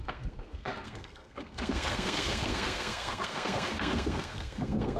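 A few knocks, then loud splashing and churning water around a longline float from about two seconds in, as a hooked fish thrashes at the surface.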